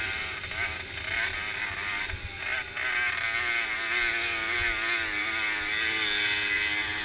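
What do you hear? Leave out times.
Small racing motorcycle engine heard from the rider's helmet, revving up and down continuously as it is ridden hard over a bumpy grass-and-dirt track. A low rumble runs underneath, and a few sharp knocks come from bumps.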